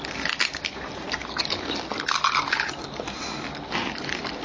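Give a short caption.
Crisp fuchka (pani puri) shells being cracked open and crunched as two people eat them quickly at once: a dense, irregular crackling and chewing.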